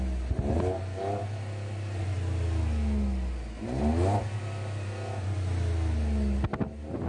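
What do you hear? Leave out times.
Ford pickup truck engine, heard close at the tailpipe, revved in repeated sharp blips of the throttle, each climbing and falling back to idle.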